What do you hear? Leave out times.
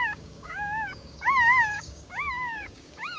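A young puppy whimpering and crying over and over.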